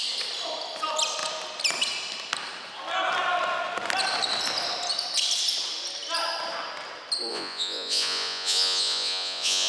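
Basketball game sounds in a large gym: sneakers squeaking again and again on the hardwood floor and the ball bouncing, echoing off the hall.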